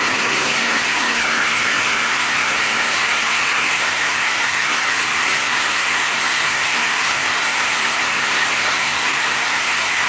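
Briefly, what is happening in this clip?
Ford F350's 7.3L IDI turbo diesel engine idling steadily.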